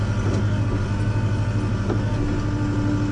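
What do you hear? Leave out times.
Compact tractor's diesel engine running steadily, with a higher hum that comes and goes as the front loader's hydraulics and quick coupler are worked.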